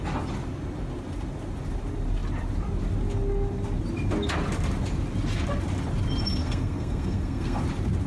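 Baltimore Air-Electric PCC streetcar running along the track, heard from inside the operator's cab: a steady low rumble with a few short clicks and knocks, the sharpest about halfway through.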